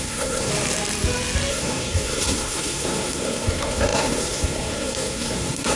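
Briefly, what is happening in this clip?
Egg omelette with bacon and spinach sizzling steadily in a frying pan while a spatula works it.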